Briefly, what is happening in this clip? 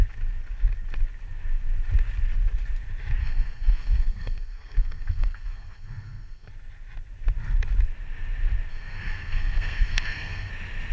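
Wind buffeting and rumble from a helmet-mounted camera during a fast mountain-bike descent on a dirt forest trail: tyres and bike rattling over the ground, with a steady high buzz on top.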